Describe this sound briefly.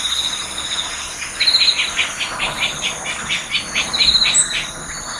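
Varied tit hammering a seed with its bill.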